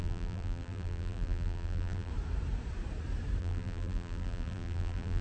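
Steady low rumble of city street ambience: distant boulevard traffic, with no single vehicle standing out.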